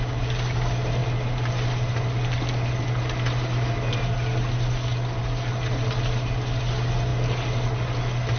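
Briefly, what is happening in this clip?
Small electric motor of a miniature homemade concrete mixer running with a steady hum over a noisy churn as the drum turns.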